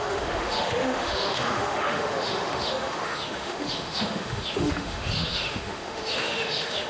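Small birds chirping: short, high chirps that fall in pitch, one or two a second, over a faint murmur of people. A single knock comes right at the start.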